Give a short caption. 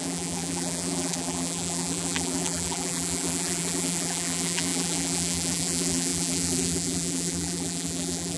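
Ocean surf breaking on a sandy beach: a steady, low rush of waves.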